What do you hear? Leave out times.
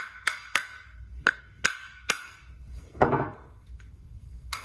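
Knocks and clicks of a VZ58 rifle's old upper handguard being worked loose and rotated off.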